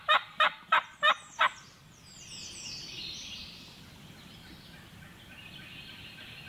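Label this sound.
turkey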